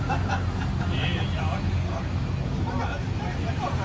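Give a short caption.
Steady low rumble of a heritage passenger carriage running along the track, with passengers talking in the background.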